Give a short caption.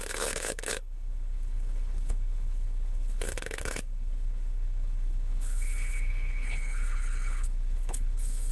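Close handling noise, scraping and rustling, from someone working with his hands near his clip-on microphone.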